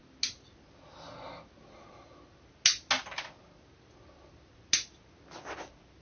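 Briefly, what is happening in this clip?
Steel bonsai scissors snipping the twig tips of a small field elm bonsai.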